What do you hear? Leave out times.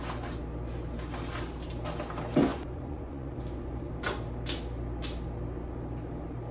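Kitchen items being put away in wooden cabinets: a few scattered knocks and clinks as things are set on the shelves and the cabinetry is handled.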